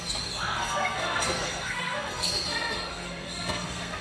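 Background voices of children in a trampoline park, with the thuds of a basketball bouncing and a steady low hum underneath.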